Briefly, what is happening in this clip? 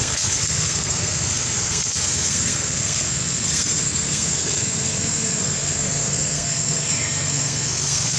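Dry leaf litter crackling now and then as monkeys move over it, over a steady low rumble.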